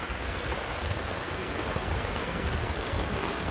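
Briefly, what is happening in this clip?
Steady rain falling on a wet road.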